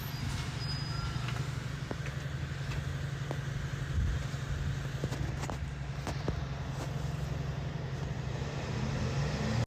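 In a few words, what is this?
garbage truck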